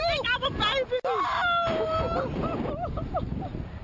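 Two slingshot-ride riders screaming and laughing in high-pitched cries without words, short yelps then one longer held shriek, over wind rushing across the microphone.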